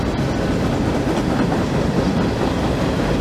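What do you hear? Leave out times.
A string of CSX coal hopper cars rolling past at track speed on welded rail: a continuous, loud rumble of steel wheels on rail and rattling car bodies, with no break.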